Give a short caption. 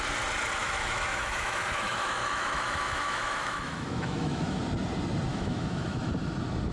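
Steady mechanical hum of air-conditioning refrigerant equipment running.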